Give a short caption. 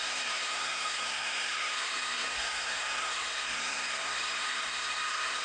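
Diode laser module's small cooling fan running steadily: an even whir with a thin high whine over it.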